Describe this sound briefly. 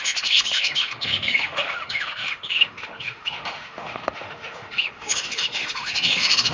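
A flock of budgerigars chattering, chirping and squawking without a break, swelling louder in a few stretches.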